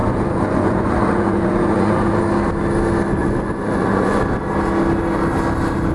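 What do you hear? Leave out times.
Sandvik TH430 underground haul truck's diesel engine running as the truck drives and turns, a loud steady engine drone whose pitch shifts as it goes, with a thin high whine above it.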